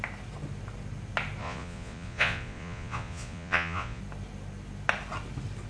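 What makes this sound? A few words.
spoon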